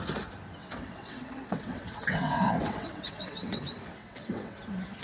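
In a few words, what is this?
bird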